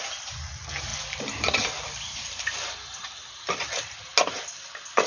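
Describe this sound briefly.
Wooden spoon stirring chunks of spice-coated pork in a clay pot over a wood fire, knocking against the pot at irregular intervals, with a faint sizzle of the meat frying.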